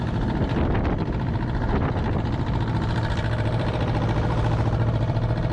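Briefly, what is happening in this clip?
A fishing boat's diesel engine running steadily with a low, even hum.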